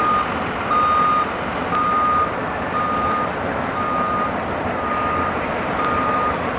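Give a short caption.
Several Alco diesel locomotives running as they pull a freight train slowly past.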